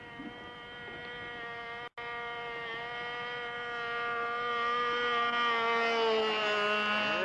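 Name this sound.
engine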